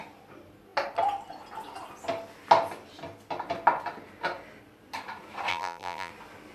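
Glass jars and dishes clinking and knocking on a kitchen counter in a series of sharp strikes, with water poured from a bottle into a glass jar.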